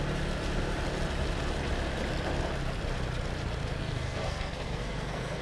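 Motorcycle engine running steadily while riding, under a constant rush of wind and road noise on a helmet-mounted microphone.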